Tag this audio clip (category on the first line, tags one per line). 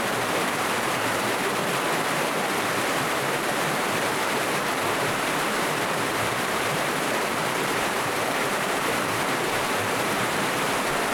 Soundscapes > Nature
bank
bridge
cars
flowing
river
rocky
small
under
water